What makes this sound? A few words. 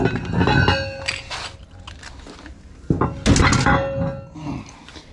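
weight plate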